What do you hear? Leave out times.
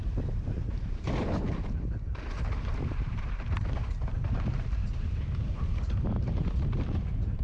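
Wind buffeting the microphone of a camera riding on a downhill mountain bike as it descends a muddy trail, with knocks and rattles from the bike over rough ground.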